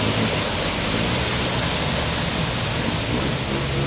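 Torrential rain pouring down onto a flooded street, with floodwater running: a steady hiss. A car engine runs low beneath it in the first second or so.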